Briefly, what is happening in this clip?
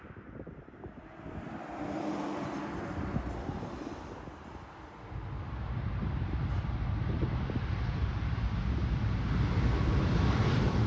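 Boeing 737 MAX 8 jet on its takeoff roll, its CFM LEAP-1B engines at takeoff thrust.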